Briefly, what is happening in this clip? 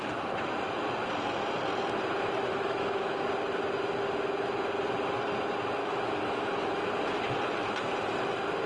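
Airbus A330-300 flight deck during touchdown.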